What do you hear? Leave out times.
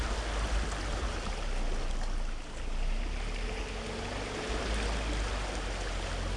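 Off-road vehicle engine running steadily at low speed, under a constant rushing of wind on the microphone.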